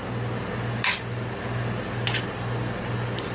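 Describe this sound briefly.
Metal spatula tapping and scraping on the steel cold plate of a rolled ice cream pan: a handful of scattered clicks.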